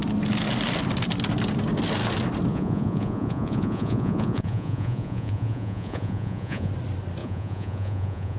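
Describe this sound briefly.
Car cabin noise: a steady low engine and road hum, with scattered raindrop ticks on the glass.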